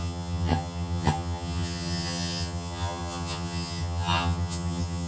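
A can of Coca-Cola being opened near the end: a short fizzing hiss and then a sharp click from the aluminium ring-pull, over a steady low rumble.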